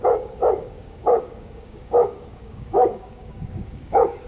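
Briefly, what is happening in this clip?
Dog barking repeatedly: short single barks and quick runs of three or four, about eighteen in all.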